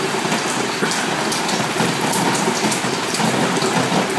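Rain falling steadily: an even hiss with many small drop ticks, and one sharper tap about a second in.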